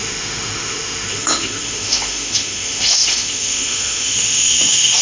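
Wet dough of maida, fine semolina and oil being mixed by hand on a steel plate while water is added little by little from a steel tumbler, with one sharp metallic clink about one and a half seconds in and a few lighter taps after it. A steady hiss grows underneath in the second half.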